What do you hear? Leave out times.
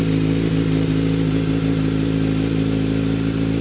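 Kawasaki Z900 inline-four engine breathing through a de-catted JP Racing slip-on exhaust, revved in a quick series of about a dozen throttle blips.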